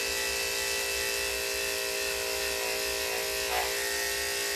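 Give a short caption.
Electric dog-grooming clipper with a #10 blade running at a steady hum while it cuts fur around the tail.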